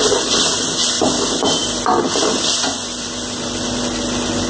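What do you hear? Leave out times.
Masala gravy with paneer sizzling in a kadai while a steel spatula stirs and scrapes the pan.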